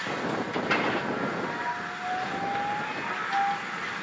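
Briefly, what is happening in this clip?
Steam-hauled goods train of wagons passing and drawing away, wheels clicking over rail joints and wagons clanking irregularly.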